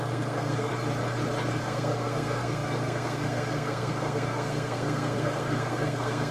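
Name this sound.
washing machine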